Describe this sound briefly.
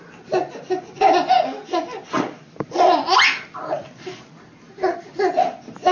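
Baby laughing in repeated bursts.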